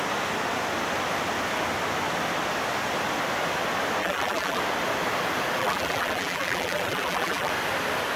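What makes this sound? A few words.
waterfall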